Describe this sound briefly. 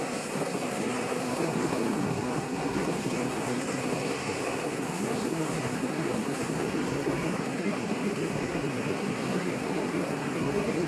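Train of Silberling passenger coaches hauled by a DB class 110 electric locomotive rolling slowly past, a steady rumble of wheels on rail with a few brief high squeals as the coaches take the curve.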